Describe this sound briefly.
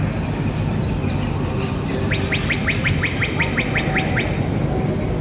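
A bird calling.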